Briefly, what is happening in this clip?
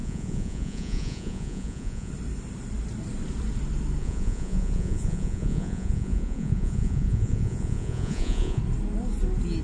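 Steady low road and engine rumble of a car driving in traffic.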